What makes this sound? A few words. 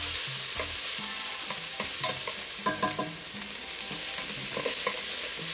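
frying garlic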